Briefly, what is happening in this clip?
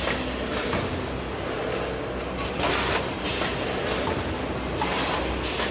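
Snack pouch packing machine with a 10-head multihead weigher running.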